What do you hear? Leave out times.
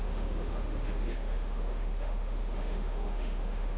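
Cabin sound of a New Flyer D40LF city bus under way, its Cummins ISL diesel engine running over a steady low rumble.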